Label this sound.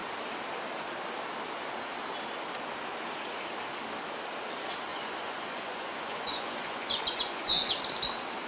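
bird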